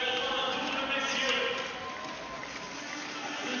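Arena ambience in a large badminton hall: steady held tones from the hall's sound system over crowd murmur, with a few faint shuttle or shoe sounds from play on other courts. The tones fade about halfway through.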